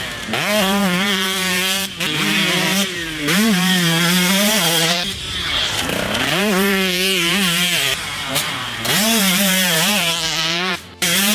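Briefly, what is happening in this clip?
2018 Husqvarna TC125's 125cc two-stroke engine being ridden hard, its revs climbing and falling over and over as the throttle is worked.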